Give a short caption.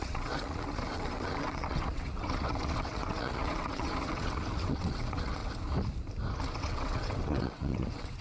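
Mountain bike riding down a dirt enduro trail: wind rushing over the camera's microphone, with the tyres rolling over rough ground and the bike knocking and rattling over bumps at irregular intervals.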